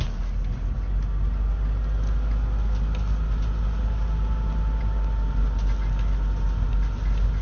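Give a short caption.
Toyota HiAce minibus driving, heard from inside: a steady low engine and road rumble with faint whines that rise and fall.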